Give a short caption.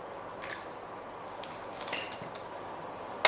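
Sharp metallic clicks and clacks of an AR-style carbine being handled and its parts worked, coming singly at irregular intervals.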